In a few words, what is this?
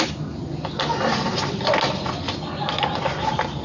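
game pieces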